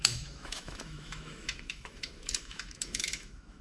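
Light metallic clinks of hand tools and sockets being handled, with a short quick rattle of metal near the end.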